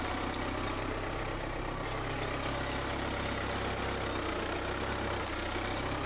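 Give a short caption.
Car engine idling steadily, with scattered short clicks over it.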